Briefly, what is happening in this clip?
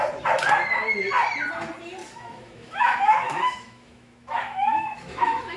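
Several people chatting at once, with children's voices among them and a few short clicks, over a faint steady hum.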